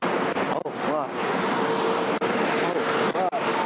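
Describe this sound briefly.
Muffled, indistinct voices over a steady rushing noise, with the sound cutting out briefly several times.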